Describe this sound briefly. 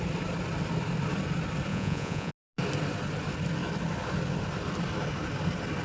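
Steady stovetop cooking noise: a wok of chicken in red chilli sauce simmering over the burner, with a low hum and now and then a light clink of a metal spatula against the pan.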